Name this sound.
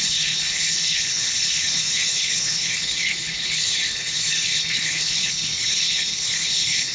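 hiss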